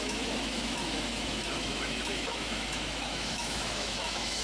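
A Black 5 steam locomotive turning on a railway turntable: a steady hiss with faint, evenly spaced clicks a little under twice a second as the table rotates.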